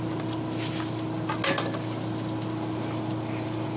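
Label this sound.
macaw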